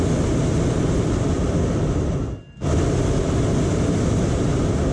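Hot air balloon's propane burner firing in a loud steady roar, cut off for a moment about two and a half seconds in, then firing again.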